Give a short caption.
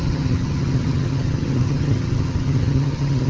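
Steady drone of a single-engine Piper aircraft's engine and propeller in level cruise, heard inside the cabin: a deep even hum with a faint steady tone above it, unchanging throughout.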